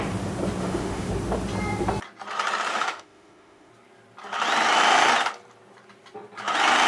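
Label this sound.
sewing machine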